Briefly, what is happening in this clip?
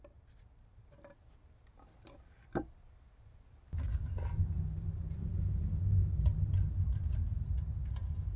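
A knife clicks a few times while slicing mushrooms over a small pan.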